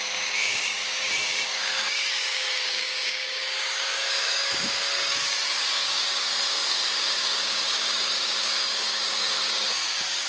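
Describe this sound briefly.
Electric angle grinder with an abrasive sanding disc grinding a steel knife blank made from a chainsaw bar: loud, steady grinding hiss over a motor tone. The tone sags and recovers as the disc is pressed on.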